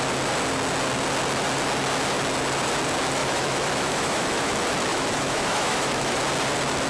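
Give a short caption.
Radio-controlled model plane's motor and propeller running in flight, heard from the onboard camera's microphone, with loud rushing wind noise over a steady low drone.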